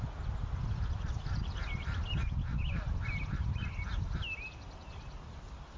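Ducks quacking in a rapid, even series of about four calls a second for a few seconds, with songbirds chirping. Wind rumbles on the microphone throughout.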